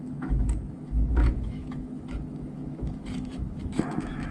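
Pliers and a screwdriver tip clicking and scraping against a Bakelite capacitor block as its softened tar filling is picked out. Scattered light clicks, a couple of low bumps about a half and one and a half seconds in, and a scratchy scrape about four seconds in, over a faint steady hum.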